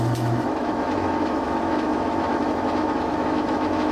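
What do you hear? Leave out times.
DC stick-welding arc crackling and humming as a Certanium 889 rod runs a bead on cast iron, with the stick welder's cooling fan making a loud racket behind it, fouled by mud dauber nests built on the fan.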